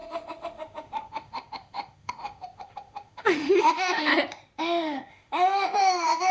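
A baby laughing: a run of quick short chuckles, then from about three seconds in, louder, longer belly laughs with brief pauses between them.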